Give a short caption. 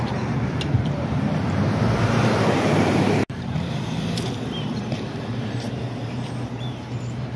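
Road traffic on the street alongside.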